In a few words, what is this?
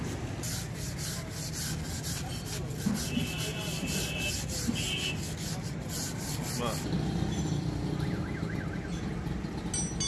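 metal scraping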